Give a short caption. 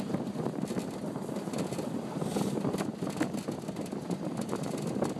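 Wind buffeting the microphone in the open bed of a moving pickup truck, over the truck's steady road noise, with many small clicks and knocks scattered through it.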